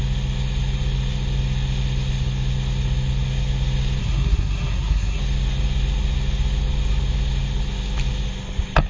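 A wakesurf boat's inboard engine runs steadily under load at surfing speed, over the rushing wash of its wake. Near the end there is a sharp knock and the engine note drops.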